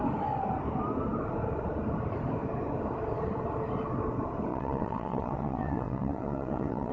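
Steady low rumble of a Great Lakes freighter passing close by, with a faint whine that slides slowly down in pitch.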